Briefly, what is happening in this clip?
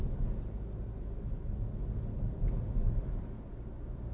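Car driving and picking up speed on a residential street, heard from inside the cabin: steady low rumble of engine and tyre noise.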